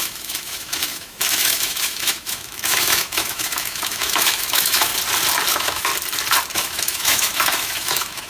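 Clear plastic bags and a soft plastic water pouch crinkling and rustling as they are handled, with small clicks. Louder from about a second in.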